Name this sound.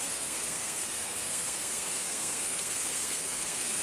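flowing water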